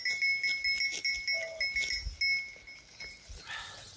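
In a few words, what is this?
goat bell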